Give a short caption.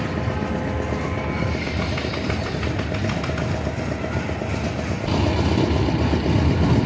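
Fairground toy train rolling along its elevated steel track, heard from aboard.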